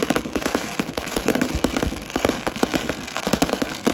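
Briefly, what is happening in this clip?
Fireworks barrage: many aerial shells bursting at once, a dense, unbroken volley of bangs and crackling that does not let up.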